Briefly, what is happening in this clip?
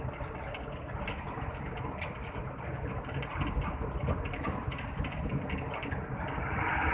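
Road noise of a vehicle driving at speed on a highway: a steady rush of tyres and wind over a low rumble, with a few light knocks.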